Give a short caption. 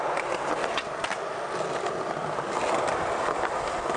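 Skateboard wheels rolling over concrete.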